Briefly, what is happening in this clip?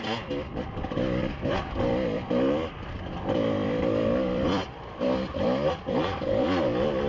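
Kawasaki KDX220's single-cylinder two-stroke engine pulling a dirt bike along a trail. The engine revs up and drops back again and again as the throttle opens and closes and gears change.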